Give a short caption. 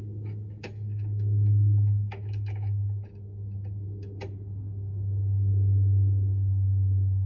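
Light clicks and a brief rattle of mower handle parts being fitted together by hand, over a low rumble that swells and fades.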